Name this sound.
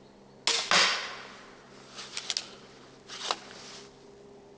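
crossbow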